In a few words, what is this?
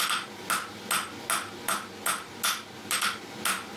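anvil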